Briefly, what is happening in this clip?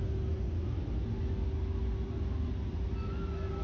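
B&M wing roller coaster train running along its steel track.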